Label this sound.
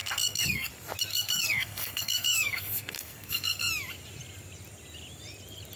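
bird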